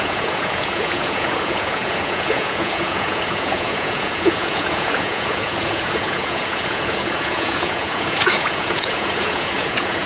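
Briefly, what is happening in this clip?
Stream water running steadily.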